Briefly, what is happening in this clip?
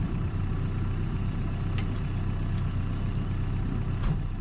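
Trackless MT6 tractor engine running steadily at high revs while it blows snow.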